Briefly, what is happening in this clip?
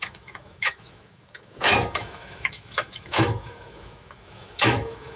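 Sharp metal clicks and light knocks from the M5OD transmission's shifter parts being fitted back together with their alignment pins.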